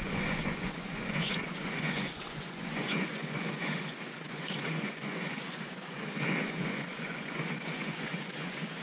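Insect chirping steadily, about three short high chirps a second, with a few soft clicks from handling the fly line and rod; the loudest click comes about six seconds in.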